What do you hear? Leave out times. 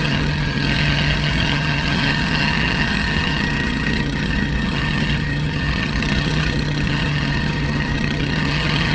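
Trail motorcycle engine running under way on a rough dirt track.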